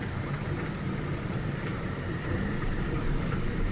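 OO gauge Drummond 700 class model locomotive and its vans running on the track: a steady running noise that grows louder about two-thirds of the way through as the train comes closer.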